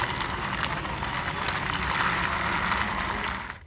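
Small plastic wheels of a toy auto rickshaw rolling over a rough, mossy concrete wall: a steady scraping with fine rapid clicks that cuts off suddenly just before the end.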